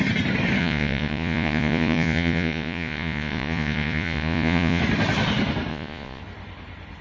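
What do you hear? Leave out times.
Coaches of a long passenger train running past at speed close by: a loud, steady rush of steel wheels on rail.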